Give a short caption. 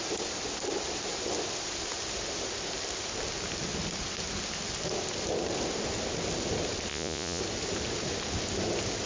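Steady rain falling with rolling rumbles of thunder.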